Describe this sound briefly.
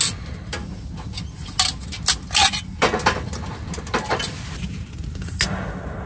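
Handling an oil lantern's metal parts: irregular sharp clicks and clinks.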